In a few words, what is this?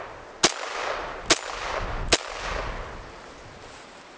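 rifle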